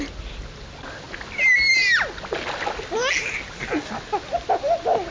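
Baby squealing with delight: a loud, very high-pitched shriek about one and a half seconds in that drops in pitch at its end, then a shorter rising squeal and bits of laughing babble, over light splashing of pool water.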